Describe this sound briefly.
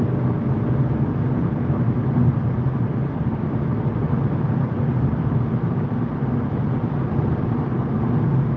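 Steady road and engine noise of a car cruising on a motorway, heard from inside the cabin.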